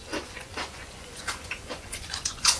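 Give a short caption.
A thin, crisp potato cracker being bitten into and chewed, with irregular dry crunches.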